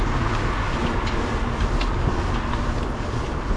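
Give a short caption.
Steady rumble of wind on the microphone and tyre noise from a bicycle riding along an asphalt road.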